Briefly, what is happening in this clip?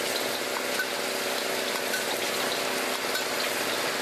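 Chicken nuggets deep-frying in hot oil in a wok, sizzling steadily, with the occasional scrape and clink of a metal spatula against the wok, over a steady mechanical hum.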